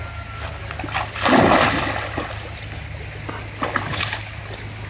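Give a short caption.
Dog wading through a shallow stream, its legs splashing the water in several bursts with quieter stretches of trickling water between them.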